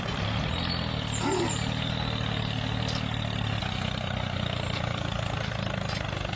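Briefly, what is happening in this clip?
Tractor engine running steadily.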